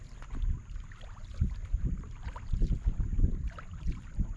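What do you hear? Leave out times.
Canoe paddle strokes in calm creek water, the blade repeatedly dipping, pulling and lifting out with splashing and dripping, while wind buffets the microphone in low gusts.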